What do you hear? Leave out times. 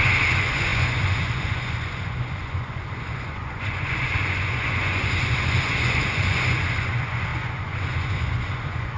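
Airflow rushing over the microphone of a paraglider pilot in flight.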